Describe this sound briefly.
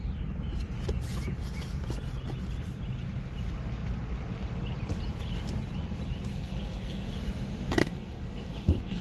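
Outdoor background: a steady low hum with scattered bird chirps and a few faint clicks and knocks.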